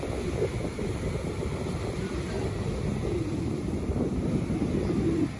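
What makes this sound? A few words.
wind and surf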